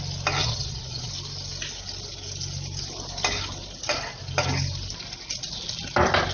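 Butter melting in a steel wok, sizzling faintly with scattered small pops and crackles, the loudest about six seconds in, over a low steady hum.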